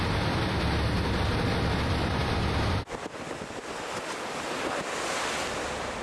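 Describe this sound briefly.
Dive boat under way at sea: a loud, steady engine drone with a held hum over the rush of the wake.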